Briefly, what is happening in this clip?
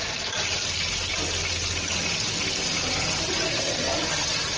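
Whole climbing perch frying in oil in a pan, a steady sizzle, with a few light clinks of a metal spoon stirring fish-sauce dip in a small bowl.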